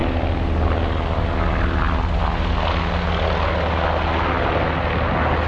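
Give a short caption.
Helicopter running steadily, a constant engine whine over a deep rotor hum.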